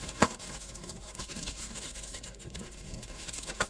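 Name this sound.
aluminium foil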